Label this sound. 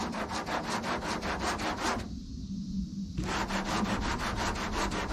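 sanding block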